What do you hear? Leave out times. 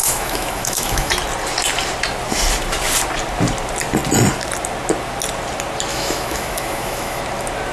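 Close-miked chewing of a mouthful of pizza.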